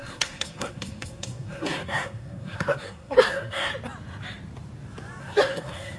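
A man's gasps and strained grunts in short breathy bursts, with scattered light clicks and knocks between them.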